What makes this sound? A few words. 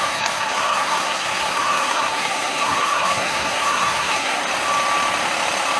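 backup alarm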